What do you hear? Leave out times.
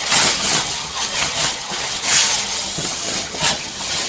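Intermittent hissing and rustling, with scattered light knocks and clicks, from someone moving about inside a train cab.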